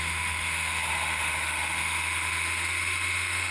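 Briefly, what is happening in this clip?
Simonini two-stroke paramotor engine driving its propeller in flight, running steadily with its pitch wavering slightly as the throttle shifts.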